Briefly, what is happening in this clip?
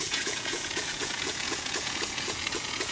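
Macaw compressed-air-foam backpack discharging pepper-spray foam through its hand-held nozzle: a hissing spray with a rapid, even pulse.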